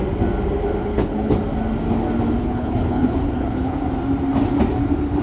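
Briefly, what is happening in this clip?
Enshū Railway electric train pulling out of the station, its motor whine rising steadily in pitch as it gathers speed, with wheels clicking over rail joints.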